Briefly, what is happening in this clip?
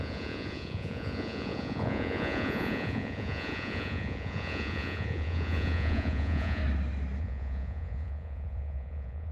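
Long Island Rail Road passenger train of bi-level coaches passing close by, its wheels clattering and rumbling on the rails.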